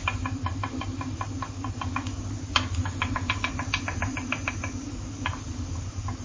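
Split-flap wall clock's mechanism clicking fast and faintly, about seven clicks a second, in two runs of about two seconds each, then a few single clicks near the end.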